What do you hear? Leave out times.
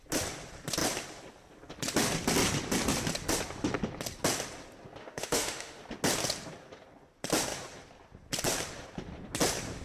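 Consumer aerial fireworks launching and bursting, shot after shot.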